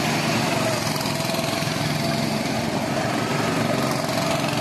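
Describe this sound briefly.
Small gasoline go-kart engines running as several karts drive around the track, a steady buzzing drone.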